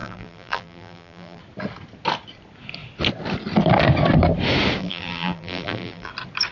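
A dog making short, irregular vocal sounds, loudest about three and a half seconds in.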